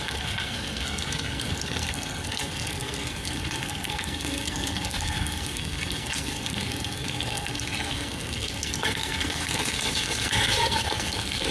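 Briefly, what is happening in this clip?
Eggs frying in hot oil in a steel wok, a steady sizzle, with a metal spatula scraping and tapping against the pan.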